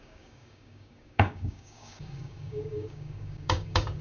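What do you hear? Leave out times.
A metal frying pan being handled.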